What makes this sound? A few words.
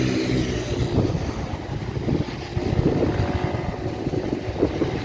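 wind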